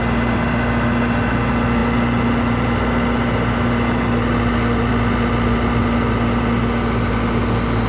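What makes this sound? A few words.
backhoe loader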